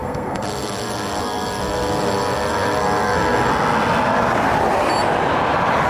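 LTI UltraLyte 20-20 lidar speed gun giving a short beep about a third of half a second in and a fainter one near the end, the tone that signals a reading has been taken. Under it, road traffic noise grows steadily louder as vehicles approach.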